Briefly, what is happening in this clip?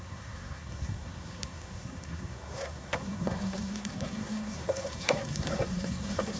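Wooden spatula scraping and tapping against a nonstick frying pan as chopped garlic is stirred and fries.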